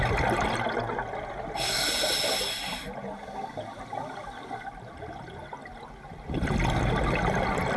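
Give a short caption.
Scuba regulator breathing heard underwater: about three breath cycles, each a gurgling rush of exhaled bubbles and a hiss of drawn air.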